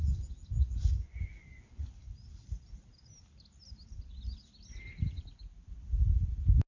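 Wind gusting on the microphone in low rumbles, loudest at the start and again near the end. Small birds sing high chirps in between, with a short rapid trill about four to five seconds in.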